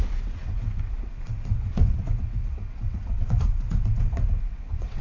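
Typing on a computer keyboard: irregular key clicks over a low steady hum.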